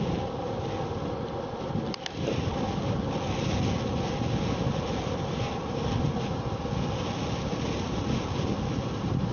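Wind buffeting a handlebar-mounted camera's microphone, mixed with tyre and road noise, as a bicycle rolls fast downhill at about 20 to 27 mph. A couple of sharp clicks come a little over one and a half seconds in.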